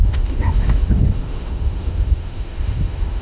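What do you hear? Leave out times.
Foam-padded Belegarth weapons sparring: a few scattered thuds of foam swords striking shields and bodies.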